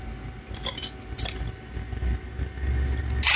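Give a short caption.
Small electric screwdriver whirring in three short bursts as it turns the screws on an RC car's chassis and gearbox, one burst winding down in pitch as it stops.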